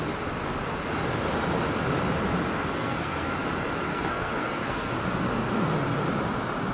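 Yamaha YB125SP's 125 cc single-cylinder four-stroke engine running at a steady road speed, mixed with a steady rush of wind and road noise on the action camera's microphone.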